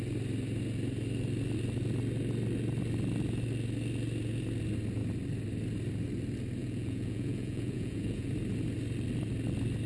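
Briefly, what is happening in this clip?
2004 Honda Recon 250 ATV's single-cylinder four-stroke engine running steadily under way across rough ground.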